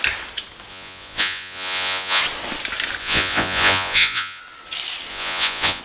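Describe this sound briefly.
Hand work on a V8's timing chain and sprockets: irregular metallic clicks and clinks from tools and chain parts, with rustling from gloves and clothing.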